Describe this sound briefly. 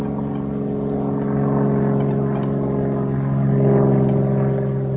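A motor engine drones steadily at a distance.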